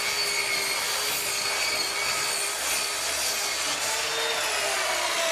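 Mitre saw running and cutting through a pine board: a steady, loud motor whine and sawing noise that starts abruptly, its pitch sagging slightly near the end.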